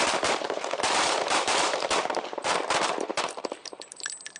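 Semi-automatic pistols firing rapidly on an outdoor range, several shooters' shots overlapping, thinning out to scattered shots about three and a half seconds in.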